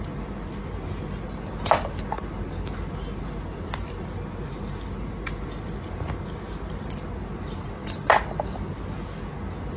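Two sharp clinks of a utensil against a glass, about six seconds apart, with faint light ticks between.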